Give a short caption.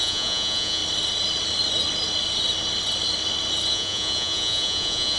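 A steady, shrill chorus of night insects that holds unbroken throughout, with a faint low steady hum beneath it.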